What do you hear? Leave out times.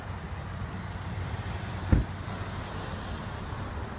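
A car engine accelerating.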